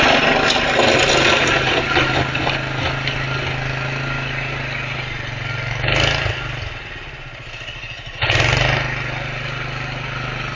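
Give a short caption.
Honda GX160 single-cylinder engine of a home-built snow plow running steadily.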